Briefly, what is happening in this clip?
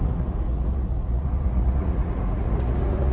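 Steady drone of a truck's diesel engine and road noise inside the cab.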